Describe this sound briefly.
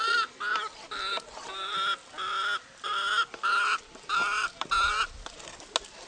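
A hen cackling: one longer call.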